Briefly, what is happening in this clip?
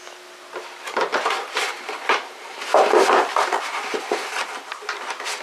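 A cat clawing, batting and shoving a cardboard beer case across carpet.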